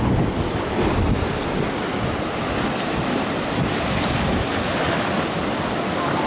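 Sea waves breaking and washing over a sandstone rock shelf, a steady surging wash of surf, with wind buffeting the microphone.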